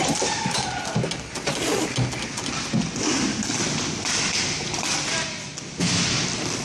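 Inline hockey play: sticks and puck tapping and thudding on the plastic rink floor and boards, with one harder thud about five and a half seconds in.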